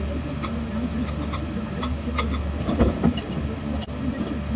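Light metallic clicks and clinks as the parts of a Harken roller-furling drum are handled and worked with pliers, over a steady low hum; a short cluster of knocks comes about two and a half seconds in.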